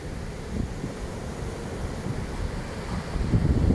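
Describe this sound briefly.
Surf breaking and washing up a sand-and-shingle beach, with wind rumbling on the microphone in gusts.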